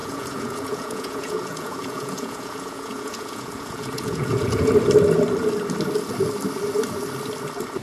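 Muffled underwater rushing and bubbling picked up by a camera below the surface, swelling about four and a half seconds in and cutting off sharply near the end.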